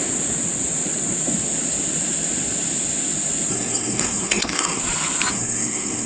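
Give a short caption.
Insect chorus: a steady high-pitched trill that does not change.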